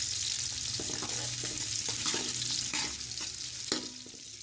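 Sliced onions sizzling in hot cooking oil in a steel pot over a high flame, stirred with a metal spoon that clicks and scrapes against the pot now and then.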